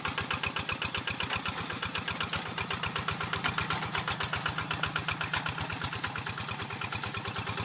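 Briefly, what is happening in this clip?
Single-cylinder diesel engine of a two-wheel hand tractor running steadily with a rapid knocking beat as it pulls a cage-wheeled harrow through flooded paddy mud.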